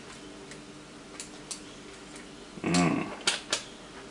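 A few light clicks and taps of small hard objects being handled, likely a multimeter and its probes being readied to test a PRAM battery, with a brief hum-like vocal sound about three seconds in and a soft knock near the end.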